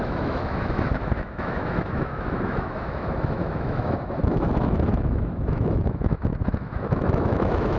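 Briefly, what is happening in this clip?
Loud wind buffeting the microphone of a tandem paraglider in flight.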